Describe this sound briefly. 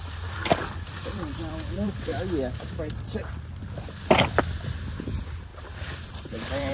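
Dry branches and brush rustling and cracking as a brush pile is pulled apart by hand, with several sharp snaps or knocks.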